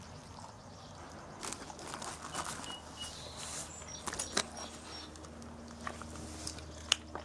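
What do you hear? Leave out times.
Dogs crunching and chewing raw carrots.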